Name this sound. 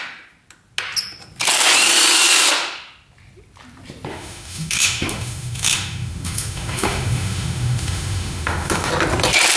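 power drill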